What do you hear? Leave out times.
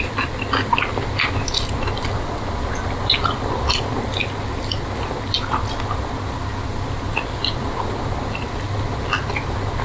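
Close-up eating sounds of chicken curry and rice eaten by hand: chewing and biting with many short, wet clicks, and fingers working the rice on a steel plate, over a faint, steady low hum.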